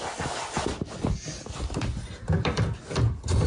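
Hands rubbing and pressing felt against a plastic embroidery hoop and handling the hoop, a scuffing, shuffling noise with scattered knocks and one sharp click near the end.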